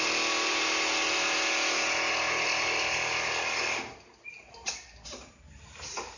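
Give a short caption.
Richpeace automatic template sewing machine stitching a cushion cover panel at speed.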